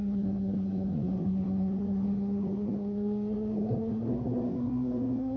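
Sport bike's engine under load through a long corner, heard from a camera on the bike's tail: its pitch sags slightly near the start, then climbs slowly and steadily as the bike drives out, over wind rush.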